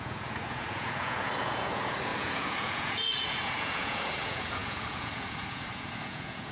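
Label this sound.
traffic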